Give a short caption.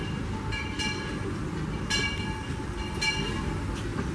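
Steam locomotive No. 4, Ernest S. Marsh, pulling slowly into a station over a low, steady rumble of the engine and rolling train.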